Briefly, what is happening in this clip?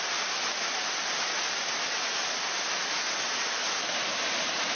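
Waterfall on the Kaveri River: loud, steady rush of white water pouring over rocks.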